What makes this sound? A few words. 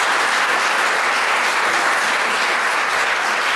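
audience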